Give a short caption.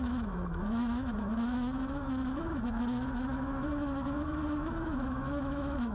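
Suzuki Hayabusa inline-four motorcycle engine in a Volkswagen Beetle autocross car, heard from inside the cockpit, revving up and down hard through gear changes.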